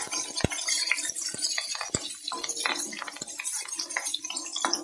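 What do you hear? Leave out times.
Whole spices, garlic and curry leaves frying in hot oil in an iron kadai, sizzling and crackling, while a wooden spatula stirs and scrapes them around the pan with a few sharp knocks against the metal.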